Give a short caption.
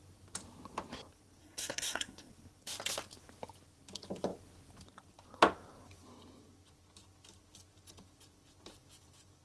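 Small flush cutters snipping and scraping at the plastic casing of a Dallas real-time clock chip, trimming off a leftover piece of its internal battery wire: a few sharp clicks.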